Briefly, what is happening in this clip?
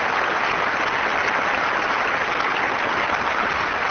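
Large audience applauding steadily, welcoming a speaker to the podium.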